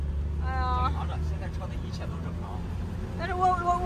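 Steady low engine and road drone heard inside the cab of a light truck on the move. The deepest part of the hum eases about one and a half seconds in.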